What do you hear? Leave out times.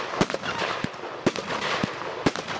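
Vittali Supremo 25-shot firework barrage cake firing.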